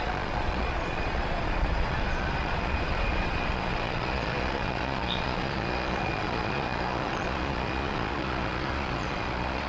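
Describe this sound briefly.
Airbus A320 jet engines running as the airliner rolls slowly along a wet runway.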